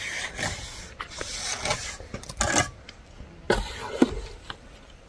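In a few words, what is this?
scraping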